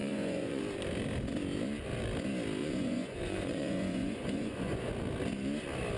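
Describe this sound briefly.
2005 Yamaha YZ250's single-cylinder two-stroke engine under way off-road, its pitch climbing and falling over and over as the throttle is worked through the gears.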